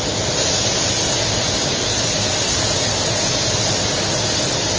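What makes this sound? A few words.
spray gun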